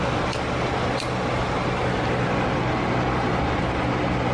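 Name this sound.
machine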